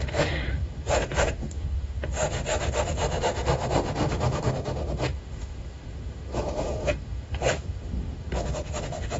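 Fine-tip ink pen scratching faintly across textured watercolour paper in quick, light scribbled strokes, with a short lull a little past halfway.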